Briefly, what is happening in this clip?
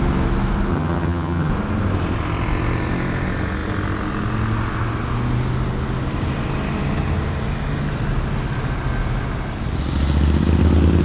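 Diesel engines of loaded logging trucks driving past with other road traffic.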